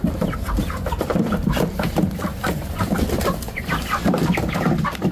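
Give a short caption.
Young chickens, about eight weeks old, making short, high calls and clucks over scattered knocks and rustles as they are handled.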